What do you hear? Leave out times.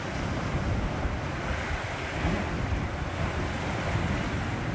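Sea waves surging and washing against a rocky shore, with wind buffeting the microphone.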